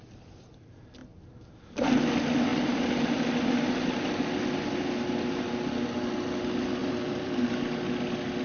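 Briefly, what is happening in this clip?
Electric food processor puréeing cooked lima beans into hummus.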